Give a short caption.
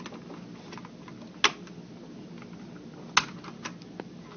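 Plastic snap clips on the housing of an Allen-Bradley PanelView 600 Plus clicking as they are pushed and pried free by hand: a few sharp, separate clicks.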